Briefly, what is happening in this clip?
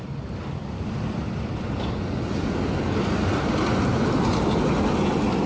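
A heavy articulated truck with a tarp-covered tipper trailer driving past close by.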